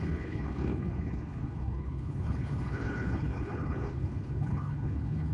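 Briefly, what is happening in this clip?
A slow convoy of cars and pickup trucks driving past one after another, their engines running steadily at low speed.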